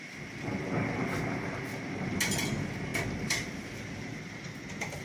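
Thunder rumbling after a nearby lightning strike in a heavy storm: a deep rumble builds about half a second in and rolls on, with a few sharp clicks over it.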